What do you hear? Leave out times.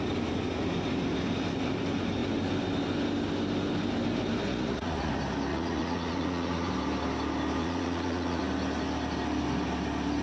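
Miniature model thresher running steadily, its drive pulley and threshing drum turning as it threshes wheat, giving a continuous mechanical hum.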